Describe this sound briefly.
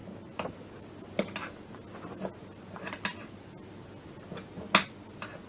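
Irregular small clicks and knocks of metal parts being handled and pressed into place on a scooter engine's crankcase.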